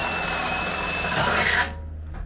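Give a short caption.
A handheld power tool running.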